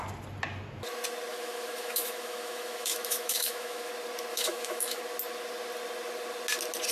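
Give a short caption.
Kitchen handling sounds while seasoning vegetables in a plastic colander: scattered clicks and taps of spoons, jars and a vinegar bottle, and the rustle and squish of a plastic-gloved hand mixing the salad.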